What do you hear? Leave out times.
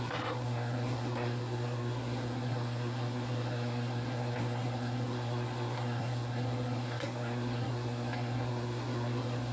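Kitchen range-hood exhaust fan running with a steady hum and a tone held throughout. A few light knocks of wooden spatulas against the wok come through it.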